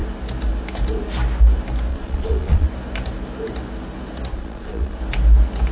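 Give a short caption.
Scattered computer mouse and keyboard clicks, faint and irregular, with a few soft low thumps.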